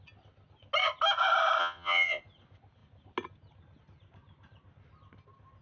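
A rooster crowing once, about half a second in, for about a second and a half, its call dropping in pitch at the end. A single sharp knock follows about three seconds in.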